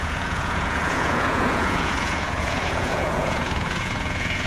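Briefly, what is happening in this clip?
Light helicopter's rotor and turbine engine running steadily and loudly as it lifts off into a low hover.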